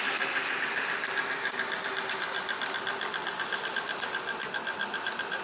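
Honeybees humming over an open hive, with a rapid, regular ticking of about ten pulses a second that fades toward the end. Two sharp clicks of a metal hive tool against the wooden frames, about one and a half and four and a half seconds in.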